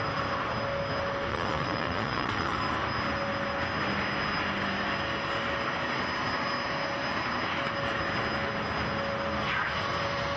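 Dyson vacuum cleaner motor running with a steady whine over a rushing airflow noise. Right at the end its pitch starts falling as the motor winds down.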